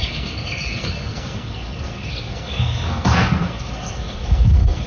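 Birds chirping and trilling in the background over a low rumble of wind on the microphone, with a single sharp thud about three seconds in and a brief low rumble near the end.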